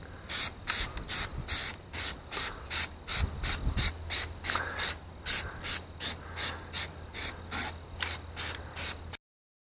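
Aerosol can of Plasti Dip rubber coating sprayed in short, quick bursts, about three a second, laying a light dusting of green onto a wheel. The hissing stops abruptly near the end.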